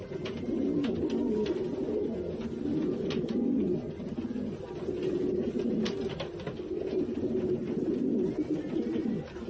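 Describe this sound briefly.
Many racing pigeons cooing at once in overlapping, continuous calls, with occasional light clicks among them.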